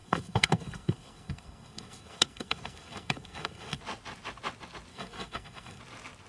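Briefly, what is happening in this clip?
A used car cabin air filter being slowly pulled out of its plastic housing, making irregular scraping, rustling and crackling.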